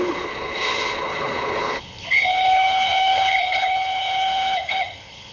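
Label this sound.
horn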